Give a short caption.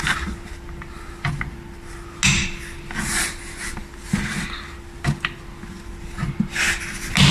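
Scattered clicks and knocks of a plastic windscreen cowl trim panel being handled and pressed into place by hand.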